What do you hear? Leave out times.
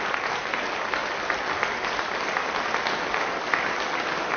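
Concert audience applauding.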